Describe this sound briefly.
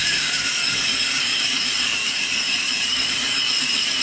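The motor of an N gauge Gaugemaster Class 73 model locomotive running on a rolling road, giving a high, wavering whine. It is a rough-running motor, "just all over the place", still not smooth after being run in and before a decoder is fitted.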